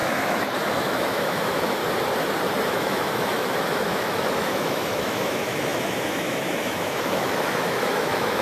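Shallow, fast river rushing over stones in small rapids: a steady, even roar of white water.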